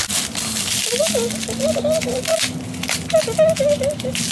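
Plastic bubble wrap crinkling and crackling as it is handled and worked open with scissors, with one sharp snap a little past halfway.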